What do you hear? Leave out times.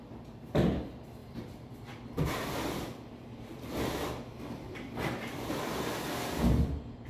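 Notched steel trowel scraping and spreading thinset mortar across a floor for tile, in a run of rough strokes with a few knocks of the trowel.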